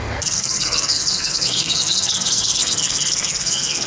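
Songbirds chirping in spring woodland over a high, steady, buzzing trill that starts about half a second in and stops just before the end.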